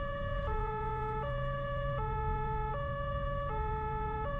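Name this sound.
siren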